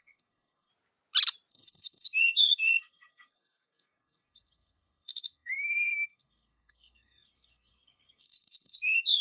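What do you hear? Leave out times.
Brown-chested jungle flycatcher singing.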